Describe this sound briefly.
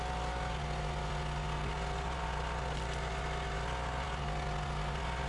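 Small gasoline engine of a hydraulic log splitter running steadily as the ram works a log through the splitting wedge, with small shifts in the engine note along the way.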